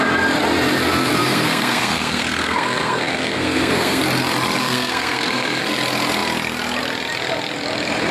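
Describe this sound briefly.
Racing kart engines running around the circuit, their pitch repeatedly rising and falling as the karts accelerate and brake through the corners. Unclear voices run underneath.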